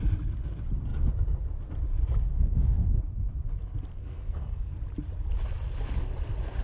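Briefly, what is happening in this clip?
Wind buffeting the microphone with a heavy low rumble, over sea waves washing against the rocks of a breakwater.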